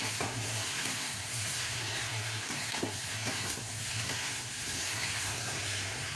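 Idli cubes and vegetables sizzling in a hot metal kadai as a slotted spatula stirs and turns them, with occasional clicks and scrapes of the spatula against the pan over a steady low hum.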